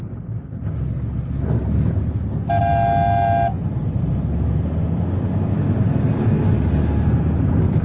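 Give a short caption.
Steady low road-and-engine rumble heard from inside a moving car's cabin.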